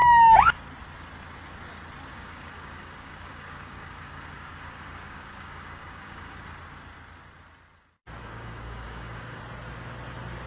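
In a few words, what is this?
siren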